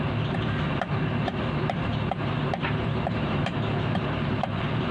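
Kitchen knife striking a cutting board as catfish are cut up, about two sharp taps a second, each with a brief ring, over a steady low hum.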